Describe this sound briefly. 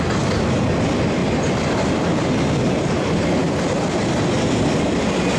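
CSX GE Evolution-series diesel locomotives running as a freight train rolls past, with their engine noise mixed with the steady rumble and clatter of wheels on the rails.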